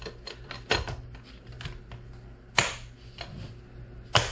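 Plastic lid of an electric lunch box being pressed on and clipped shut: a run of sharp plastic clicks, the two loudest about three seconds in and near the end.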